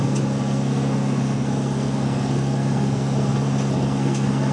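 Inboard diesel engine of a Catalina 36 sailboat running steadily under way, a constant low drone.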